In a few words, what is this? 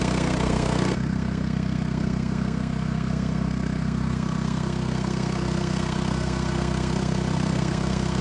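outboard motor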